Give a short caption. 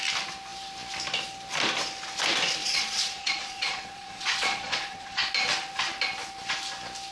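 Irregular clattering and knocking as a sewer inspection camera is pushed along a building's drain line, with short rushes of hiss now and then and a steady high tone underneath.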